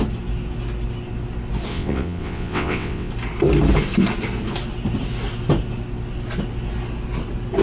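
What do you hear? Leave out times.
Scattered knocks, clicks and clatter of things being handled and set down.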